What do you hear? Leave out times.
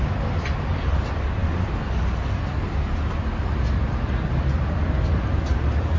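Steady low rumble of city traffic noise.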